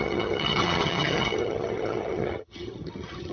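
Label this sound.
kitchen utensils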